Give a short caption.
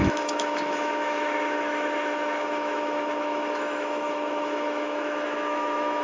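A faint steady hum made of several held tones, with a few faint clicks.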